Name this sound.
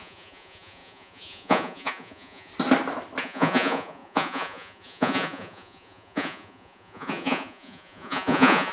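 plastic toys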